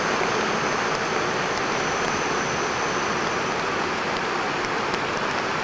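Steady rushing noise of a small steam tank locomotive and its carriages coasting, the wheels rolling on the rails with no exhaust beats. A faint high whine fades out about halfway through.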